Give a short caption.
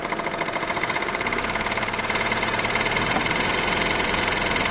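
Opel Astra H 1.6-litre four-cylinder petrol engine (Z16XER) running at idle with a fast, even ticking clatter.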